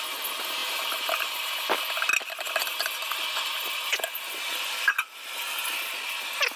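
Rice being poured from a steel bowl into a large aluminium deg of boiling water: a steady rattling pour of grains, broken by a few sharp clinks of metal on metal.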